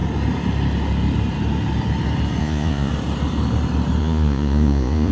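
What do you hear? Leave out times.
Motorcycle engine running while riding at about 35 km/h, with wind and road noise.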